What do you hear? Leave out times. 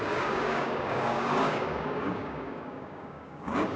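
Monster truck's supercharged V8 engine revving hard in repeated swells.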